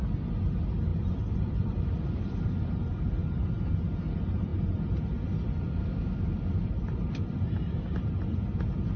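Airliner cabin noise during the landing: a loud, steady rumble with a faint steady whine from the jet engines above it, and a few faint clicks near the end.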